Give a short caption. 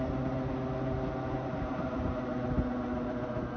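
Hakone Tozan Railway Moha 1 electric railcar running slowly around a very sharp curve, heard through a fully open window: steady wheel and running noise with a few clacks.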